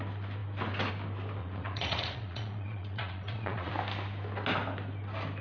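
Foam model-airplane parts being handled and set down on a wooden tabletop: scattered light knocks, taps and scuffs, with one sharp click about four seconds in.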